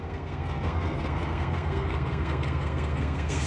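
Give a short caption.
WDP4B diesel locomotive approaching at the head of an express train: a low rumble of engine and wheels.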